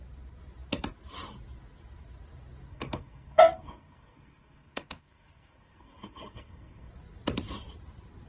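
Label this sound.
computer mouse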